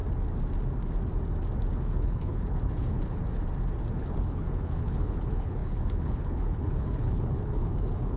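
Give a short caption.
Car driving on a rain-wet road: a steady rumble of tyres and engine, unchanging throughout.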